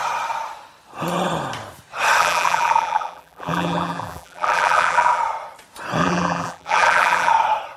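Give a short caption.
Rhythmic forced breathing of a group breathing exercise.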